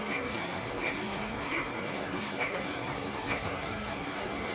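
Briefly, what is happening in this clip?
An animal calling.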